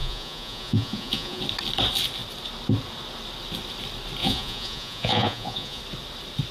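Irregular light knocks, clicks and rustles of hands handling an onion at the kitchen counter, about seven in all, over a faint steady high whine.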